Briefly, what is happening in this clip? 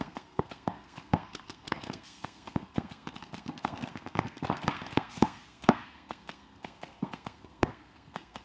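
Paintball markers firing: sharp pops in quick irregular strings, several guns overlapping.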